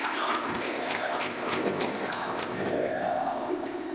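Indistinct voices of people at ringside and in the crowd, talking and calling out, with a few sharp clicks or claps in the first couple of seconds.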